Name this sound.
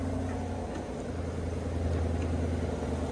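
car engine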